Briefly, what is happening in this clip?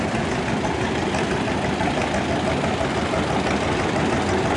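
Engines of several vintage farm tractors running together at low speed as they drive past, a steady mixed engine noise.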